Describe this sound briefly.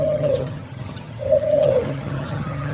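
A caged dove cooing.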